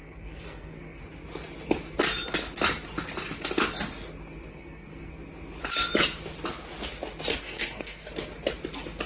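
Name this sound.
call bell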